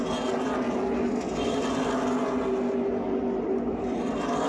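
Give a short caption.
NASCAR Truck Series race trucks' V8 engines running, a loud, steady drone.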